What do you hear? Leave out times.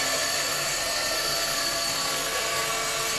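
ILIFE Shinebot W450 robot mop running as it drives across a hard floor: a steady motor whir with a constant high whine over it.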